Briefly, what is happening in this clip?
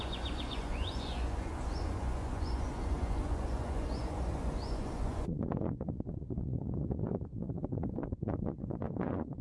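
Outdoor ambience with small birds chirping over a steady hiss.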